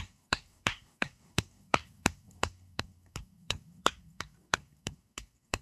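A steady run of sharp, evenly spaced clicks or snaps, about three a second.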